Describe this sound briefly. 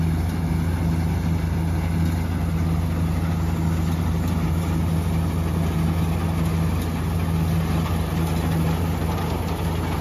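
Deutz-Fahr combine harvester running steadily while harvesting barley: a loud, steady low drone from the diesel engine and threshing machinery.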